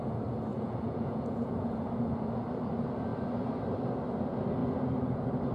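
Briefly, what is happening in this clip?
Greater Anglia loco-hauled passenger train of Mk3 coaches running across a steel girder bridge.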